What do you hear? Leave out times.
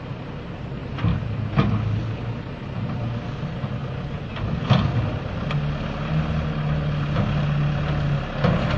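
Mitsubishi Canter light truck's diesel engine running steadily as the truck drives slowly over rough, stubbly field ground.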